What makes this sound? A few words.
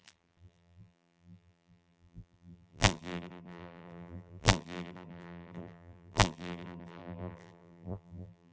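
rifle gunshot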